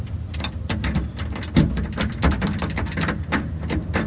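A key clicking and scraping in the lock of a brass lever door handle as it is pushed in, jiggled and turned, giving many short irregular metallic clicks. The key will not work the lock properly and ends up stuck.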